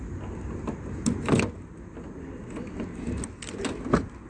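A few sharp knocks and clunks from handling a parked car, such as its door and things being set down inside, over a low steady rumble. The loudest knocks come about one and a half seconds and about four seconds in.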